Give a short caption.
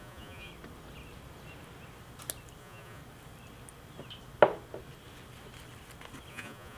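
Three sharp clinks of glass against a glass mixing bowl.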